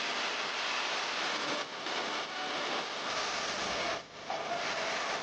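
A steady rushing noise with no clear pitch, dipping briefly about one and a half and four seconds in.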